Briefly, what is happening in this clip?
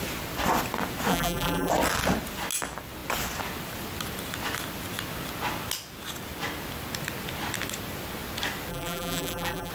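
Plastic parts of a Takaratomy plastic-generation Beyblade being handled and fitted together: scattered small clicks and rattles.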